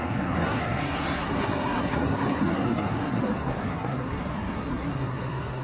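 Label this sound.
car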